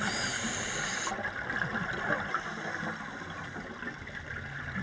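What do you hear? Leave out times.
Scuba regulator breathing heard underwater through a camera housing.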